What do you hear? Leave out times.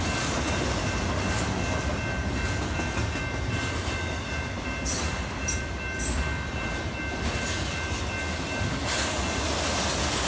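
Double-stack intermodal container train rolling past a grade crossing: a steady rumble of wheels on rail with scattered clacks and brief high squeals. The crossing's warning bell rings throughout as a steady high tone.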